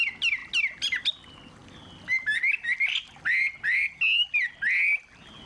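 Small songbird singing a loud, fast phrase: a quick run of falling notes, then a series of rising, looping whistled notes that stop a little past four and a half seconds in.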